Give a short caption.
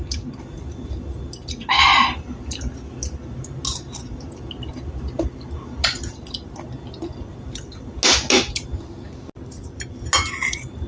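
Eating sounds: a metal spoon cutting and scooping silken tofu in soy sauce from a ceramic plate.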